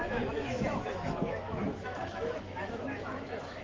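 Indistinct chatter of several people talking at once in a room, overlapping voices with no single clear speaker.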